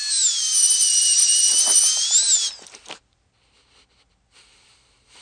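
Dental drill whining at high pitch. Its pitch steps up about a third of a second in, wavers and briefly rises, then the drill cuts off before three seconds in. A click follows, then only faint room tone.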